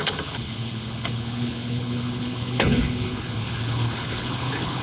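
A few sharp metallic clicks and one louder knock, about three seconds in, as a wrench turns the screw of a puller clamped on a rusted VW brake drum, over a steady low hum.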